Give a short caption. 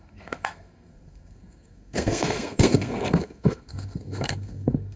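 Small clicks and taps from e-bike cables and connectors being handled.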